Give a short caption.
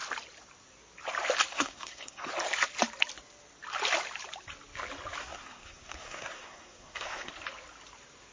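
Bare feet wading through a shallow stream, sloshing and splashing in an irregular run of steps.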